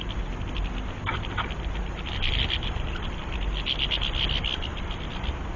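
Goldfinches twittering: fast, high, tinkling chatter in two bursts, about two and four seconds in. A single sharp click comes a little after one second, over a steady low background rumble.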